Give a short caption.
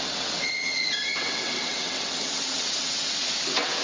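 Forway WS65 skid steer loader's diesel engine running loud and steady with its hydraulics working the lift arms and bucket. Now and then there are sharp metallic knocks and brief high squeaks.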